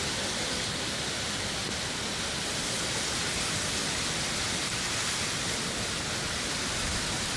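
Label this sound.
ambient noise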